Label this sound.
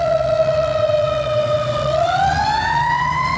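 fire truck siren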